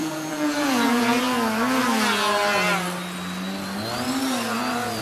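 Engine and propeller of a radio-controlled Edge 540T aerobatic model plane flying manoeuvres, its drone wavering up and down in pitch. It is loudest from about half a second in, dips lower for a moment past the middle, then climbs again.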